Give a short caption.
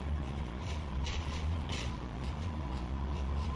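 Streetcar running along street rails: a steady low rumble with a thin steady whine over it and scattered clicks.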